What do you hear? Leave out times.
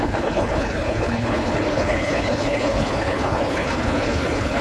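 Double-stack intermodal freight train's container well cars rolling past, a steady loud rumble of steel wheels on rail with faint steady tones riding above it.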